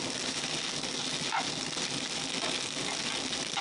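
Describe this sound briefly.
Egg fried rice sizzling in a small frying pan over a portable gas stove, stirred with metal chopsticks that click and scrape against the pan.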